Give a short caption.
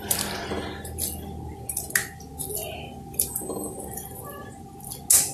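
Kitchen tongs moving fried eggplant pieces into a steel pot of sauce: faint soft squishes and small clicks.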